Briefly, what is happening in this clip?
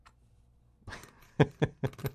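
Small fishing-reel parts clicking and tapping as they are handled and fitted by hand during reassembly. A near-quiet stretch.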